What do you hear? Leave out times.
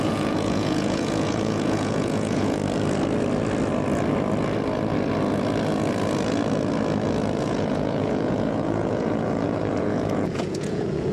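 Small 6–7 hp engines of ketinting longtail racing boats running at full speed, a loud steady drone.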